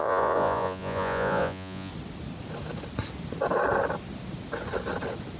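Marker pen tip drawn across paper in five short strokes, each under a second, with pauses between them.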